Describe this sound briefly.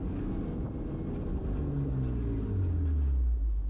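Nissan Patrol's swapped-in Skyline engine revving up and down under load as the truck climbs a rough trail, heard from inside the cab.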